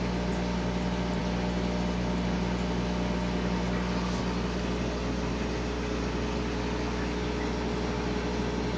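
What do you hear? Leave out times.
Steady hum and hiss of running aquarium equipment: an air pump feeding a bubbling sponge filter.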